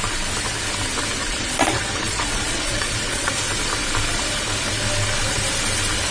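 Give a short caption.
Hot oil sizzling steadily as small balls of ground chana dal batter deep-fry in a pan.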